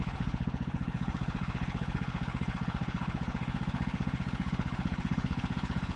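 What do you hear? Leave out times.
Woodland Mills HM130Max sawmill's gas engine running steadily.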